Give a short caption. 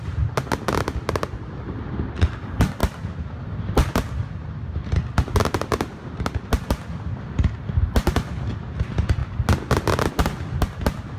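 Aerial firework shells bursting in quick succession.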